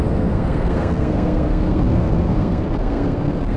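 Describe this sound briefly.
Honda CBR1000RR Fireblade's inline-four engine under way at speed, with a Yoshimura exhaust.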